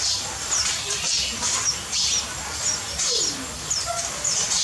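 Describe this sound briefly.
Small birds chirping in many short, high notes, one after another at an uneven pace.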